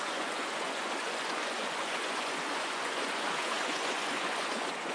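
Shallow river running over a rocky bed: a steady rush and gurgle of water around the stones.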